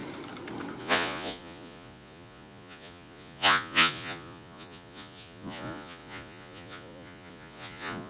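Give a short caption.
Irregular sharp clicks and clinks of metal tools and bicycle brake parts being handled while a hydraulic disc brake is fitted.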